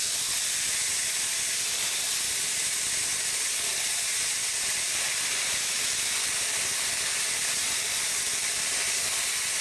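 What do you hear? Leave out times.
Air plasma cutter torch cutting steadily through half-inch steel plate: a continuous even hiss of the plasma arc and air jet. The machine is running on 110 volts, so the cut goes slowly at the limit of its capacity.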